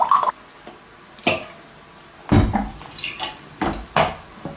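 Vegetable oil poured from a bottle into a glass measuring cup, then from the cup into liquid in a stainless steel mixing bowl, with dripping and splashing in a few short spells.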